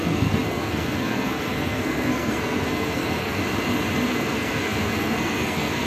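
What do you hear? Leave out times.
Steady outdoor background noise: an even rush with a faint low hum underneath and no distinct events.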